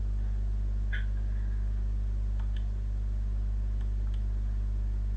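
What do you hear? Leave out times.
Steady low electrical hum on the recording, with a few faint, short clicks from a computer mouse scattered through it.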